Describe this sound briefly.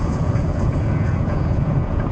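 Steady road and engine noise inside the cabin of a Chevrolet Astra cruising at highway speed, about 100 km/h: a low, even rumble with tyre hiss above it.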